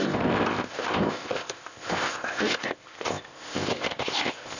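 Rummaging in a plastic fishing box: a dense rustle of fabric and padded bags, broken by frequent sharp clicks and knocks as items are moved about.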